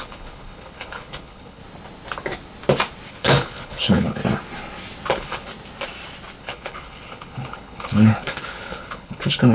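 Leather pieces and a knife being handled on a cutting mat: scattered light clicks and knocks, the sharpest one about three seconds in.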